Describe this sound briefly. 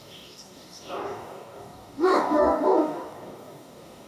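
Great Pyrenees dogs barking in six bouts of quick barks with short pauses between them, part of a barking spell that goes on for long periods with no apparent provocation.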